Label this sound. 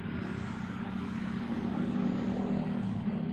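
engine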